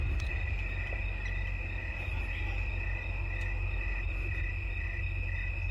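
Crickets chirping in the night: a steady high trill with pulsed chirps repeating about two to three times a second, over a low rumble of wind or handling on the microphone.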